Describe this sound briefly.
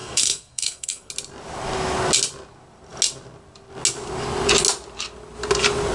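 Two counterfeit Beyblade spinning tops (Galaxy Pegasus and Hell Kerbecs) battling in a clear dish. They make a faint spinning whir and hum, broken by irregular sharp clacks as the tops strike and scrape against each other and the dish wall.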